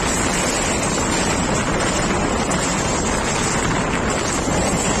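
Wind rushing over the microphone held out of a moving passenger train, over the steady running rumble of the train. The noise is loud and even, without breaks.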